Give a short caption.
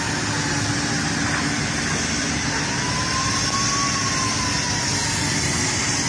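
Hydraulic truck tipper tilting a loaded sugarcane truck on end to dump its cane, over the steady noise of sugar mill machinery.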